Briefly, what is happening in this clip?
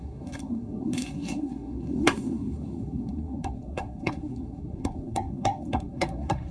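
Steel masonry hand tools, a trowel and tuck pointer, tapping and clinking against each other and the brick.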